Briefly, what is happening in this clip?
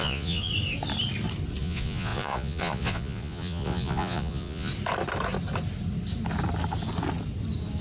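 Ears of corn being dropped and set by hand into the cargo bed of a miniature RC truck: short knocks and scrapes at irregular intervals, about a dozen in all.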